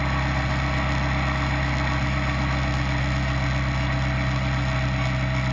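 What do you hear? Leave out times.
Kawasaki Vulcan 900's V-twin engine running at a steady pitch, with no change in revs.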